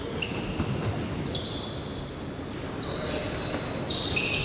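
Basketball sneakers squeaking in short, high-pitched chirps on a hardwood gym floor as players run and cut, with a basketball thudding on the floor a few times. The sound echoes in a large gym.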